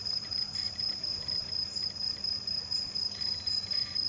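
Night insects, a steady high-pitched cricket trill, cutting in suddenly a moment in, with faint sharper chirps about once a second and a low hum underneath.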